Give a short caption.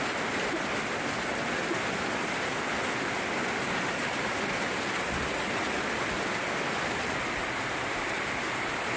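Heavy rain falling steadily, a dense, even hiss with a few faint knocks.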